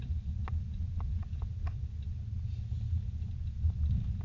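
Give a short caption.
A vehicle driving slowly over a rough dirt trail, heard from inside the cabin: a steady low rumble of engine and tyres.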